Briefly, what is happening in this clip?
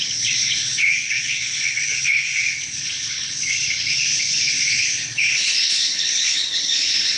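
Outdoor ambience of insects and birds.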